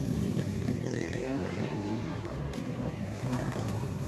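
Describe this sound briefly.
Several small street motorcycles running and revving as they ride past, their engine notes overlapping and rising and falling in pitch.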